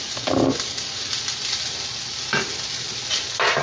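Onions, peppers, ginger and garlic sizzling in olive oil in a nonstick frying pan. Over the steady sizzle come kitchen knocks and clatters: a heavy one about half a second in, a lighter one midway, and a sharp clack near the end, the loudest.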